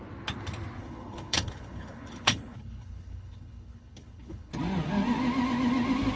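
A few sharp clicks, then the 1971 Dodge Charger's engine starts a little over four and a half seconds in and keeps running.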